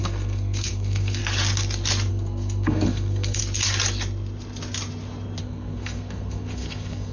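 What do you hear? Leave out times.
Onion skin crackling and tearing as it is peeled by hand.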